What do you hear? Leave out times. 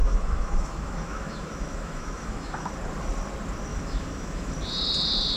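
Insects chirping in wetland reeds.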